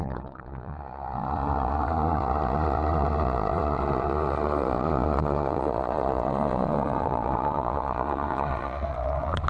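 Sound from under the sea surface: a splash as the camera goes under, then a steady muffled rushing hum with the highs cut away. Near the end it breaks up as the camera nears the surface amid bubbles.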